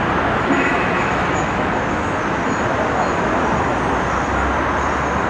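Steady background noise of city street traffic, an even hum of passing cars with no distinct events.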